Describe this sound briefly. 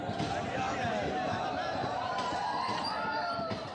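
Passenger train coach rolling slowly past on the track, a dense run of knocks and clatter, mixed with a crowd of men's voices calling out close by.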